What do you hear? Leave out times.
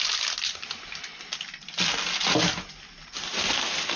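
Plastic bags and food packaging crinkling and rustling as they are rummaged through, in a continuous crackle.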